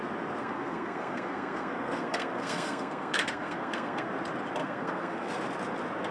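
Steady rushing cabin noise of an Airbus A380 in flight, with a few light clicks and knocks on top, the loudest about three seconds in.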